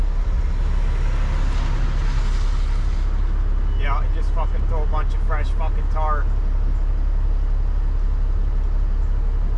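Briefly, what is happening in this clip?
Cabover semi truck's diesel engine running with a steady low drone, heard from inside the cab as the truck rolls slowly to a stop.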